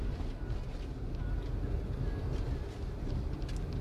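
A car driving along a snow-covered road: a steady low rumble of tyres and engine.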